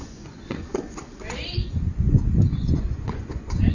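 Quick footsteps of a child running on concrete, short sharp taps, with wind rumbling on the microphone that grows stronger from about halfway.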